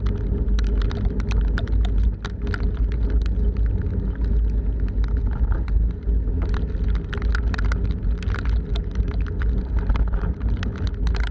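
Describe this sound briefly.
Strong wind buffeting the microphone of a bicycle-mounted camera as a heavy, constant low rumble, with raindrops striking the camera as dense sharp clicks throughout.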